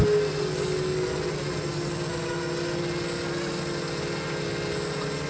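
Quadcopter's electric motors and propellers running in flight, heard from the camera mounted on it: a steady hum of several tones that shift a little in pitch as it manoeuvres.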